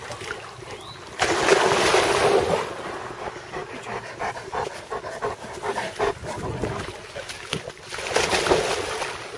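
Dogs splashing in a pond: two loud bursts of splashing water, about a second in and again near the end, with lighter splashing and patter between.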